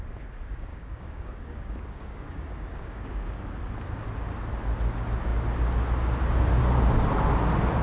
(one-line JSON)
{"title": "Ascolto il tuo cuore, città. I listen to your heart, city. Chapter CLXIV - Sunday transect NW in Torino in the time of COVID19: Soundwalk", "date": "2021-03-28 03:00:00", "description": "\"Sunday transect NW in Torino in the time of COVID19\": Soundwalk\nChapter CLXIV of Ascolto il tuo cuore, città. I listen to your heart, city\nSunday, March 28st 2021. One way walk to a borderline “far destination”: a transect direction NorthFirst day of summer hour on 2021. One year and eighteen days after emergency disposition due to the epidemic of COVID19.\nStart at 2:22 p.m. end at 3:33 p.m. duration of recording 01:11:10.\nThe entire path is associated with a synchronized GPS track recorded in the (kmz, kml, gpx) files downloadable here:", "latitude": "45.06", "longitude": "7.67", "altitude": "245", "timezone": "Europe/Rome"}